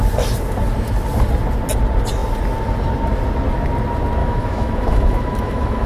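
Steady low rumble of background noise with a faint steady hum, and a couple of brief hisses.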